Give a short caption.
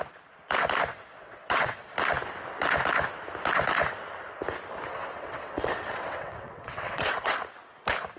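Pistol-caliber carbine firing shot after shot in quick pairs and strings, each shot with a short echo.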